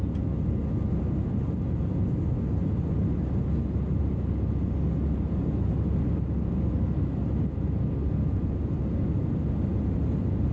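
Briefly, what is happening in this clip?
Airbus A320 engines and rushing air heard from inside the passenger cabin during the climb after take-off: a steady, deep cabin roar without change.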